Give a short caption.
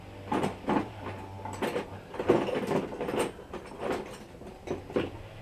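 Ratchet socket wrench clicking in rapid runs, with scattered metal clinks of tools and bolts, as bolts are loosened on a small single-cylinder stationary engine.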